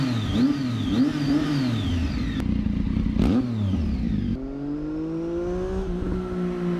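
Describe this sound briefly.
Triumph Tiger 800's three-cylinder engine running through a Yoshimura end can with its dB killer removed, the throttle blipped over and over in quick rises and falls of revs.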